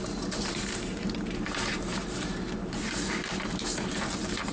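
Pages of a chunky handmade junk journal being turned and smoothed by hand: irregular soft rustles and small ticks of heavy paper and cardstock, with a faint steady hum beneath.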